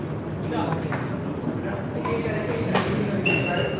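Badminton rally: rackets striking the shuttlecock with sharp cracks, the loudest about three seconds in, over people chatting in the hall. A short high squeak comes near the end.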